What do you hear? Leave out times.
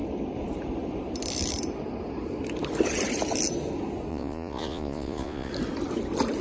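Spinning reel being cranked against a hooked bowfin, a steady mechanical whirr of the reel's gears.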